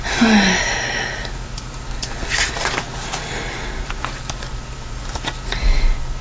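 Light clicks and taps of a plastic cosmetic gel tube and its cardboard box being handled, with a rustling scrape from about half a second to one and a half seconds in.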